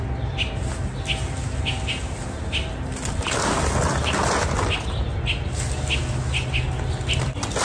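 Leafy branches and weeds rustling and crackling against paper as they are stuffed into a paper yard-waste bag, in a few bursts with the loudest near the end. A bird chirps over and over in the background.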